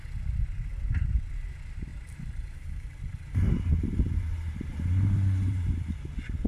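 Off-road 4x4's engine working over rocks at low speed, the revs surging twice in the second half, with scattered clatter.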